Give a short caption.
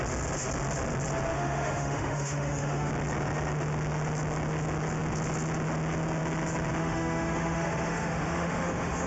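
Rally car engine under hard acceleration.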